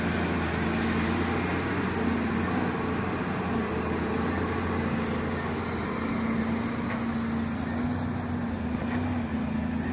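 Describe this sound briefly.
Volvo EC290 crawler excavator's diesel engine running steadily at an even pitch.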